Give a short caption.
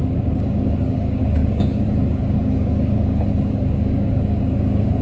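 Articulated city bus running, its engine and road rumble heard from inside the passenger cabin.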